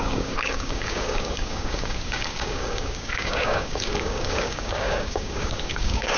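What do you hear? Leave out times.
Close-miked mouth sounds of a person eating rice and curry by hand: a steady run of wet chewing and small crunching clicks.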